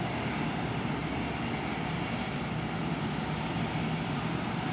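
Steady drone of distant highway traffic, with engines and tyres blending into an even rumble.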